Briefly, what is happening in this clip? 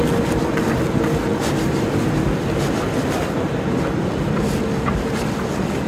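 Steady low mechanical hum of city ambience.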